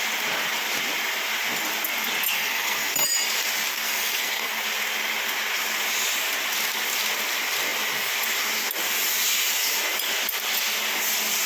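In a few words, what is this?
clutch plates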